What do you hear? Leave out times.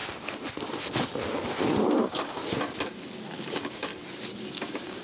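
Leather headrest cover rustling and scraping as it is tugged down over a bare foam headrest, a tight fit. Small clicks are scattered throughout.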